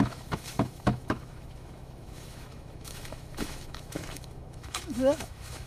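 Dry plant stems and twigs snapping and knocking: five sharp cracks within about a second near the start, then a single crack about four and a half seconds in.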